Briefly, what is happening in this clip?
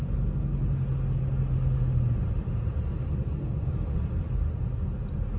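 Inside a moving car: steady low engine and road rumble as it drives on a wet, slushy road, with the engine's hum swelling a few times.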